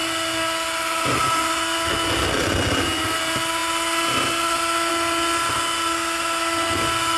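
Electric hand mixer beating egg whites in a bowl: the motor runs with a steady whine, and the beaters knock and scrape against the bowl now and then, loudest about two and a half seconds in.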